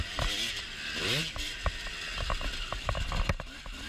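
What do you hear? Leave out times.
Kawasaki KX250 motocross bike's engine revving up and falling back again and again as it is ridden hard around a dirt track, heard from an on-board camera, with frequent sharp knocks.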